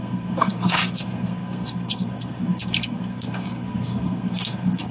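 Trading cards being handled and sorted in hand: a string of faint, irregular flicks and slides as cards rub and snap against one another, the clearest about a second in and again near the end.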